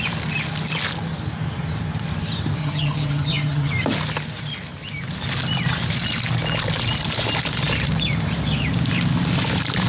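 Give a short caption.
Hands crushing and crumbling lumps of sand-cement in a tub of water: a continuous gritty crunching and crackling mixed with sloshing and splashing, broken by a few sharper snaps as chunks break. A steady low hum runs underneath.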